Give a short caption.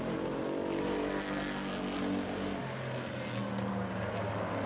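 Several hobby-class race pickup trucks running together, engines revving. Their pitch rises and falls again and again as they accelerate and lift around the track.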